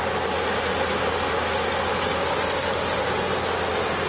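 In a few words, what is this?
wood chipper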